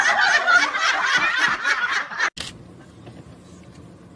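A large group of adults and children laughing and shrieking together. About two and a half seconds in it cuts off abruptly to a faint low hum inside a car.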